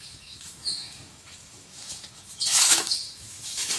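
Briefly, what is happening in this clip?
Liquid sizzling on a hot griddle over a wood fire.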